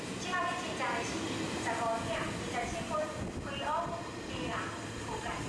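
Locomotive-hauled passenger coaches rolling past a station platform as the train pulls out, with a steady rumble of wheels on the rails. A voice is heard over it.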